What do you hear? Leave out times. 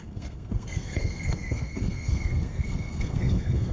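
Wind buffeting the microphone, with a spinning reel whirring in two spells as its handle is cranked to retrieve line.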